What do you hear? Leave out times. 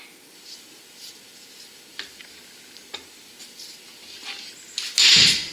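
Hammer blows on the steel yoke of a Ford F-350 axle shaft U-joint held in a vise.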